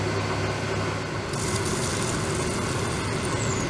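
Small metal lathe running while machining a tiny engine part, first drilling a small hole, then cutting with a lathe tool. From about one and a half seconds in, a thin high whine joins the running sound and falls slightly in pitch near the end.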